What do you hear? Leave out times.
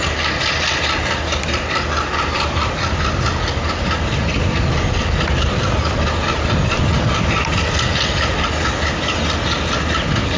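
Diesel locomotive of a passenger express train approaching slowly.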